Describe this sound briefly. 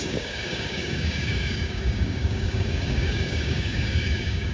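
Locomotive-hauled passenger coaches rolling past on the track: a steady rumble of wheels on rails.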